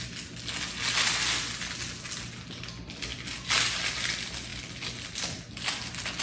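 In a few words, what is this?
dog toy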